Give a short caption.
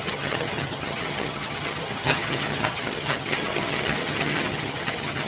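Bathwater sloshing as a bather shifts position in a clawfoot tub.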